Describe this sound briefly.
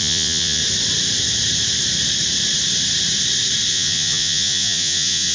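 Steady, loud, high-pitched drone of insects.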